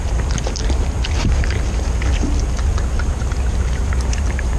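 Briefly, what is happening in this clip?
Raccoon eating birdseed at close range: irregular small crunches and clicks as it chews and picks through the seed.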